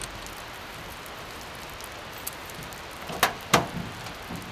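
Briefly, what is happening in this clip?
Steady rain falling.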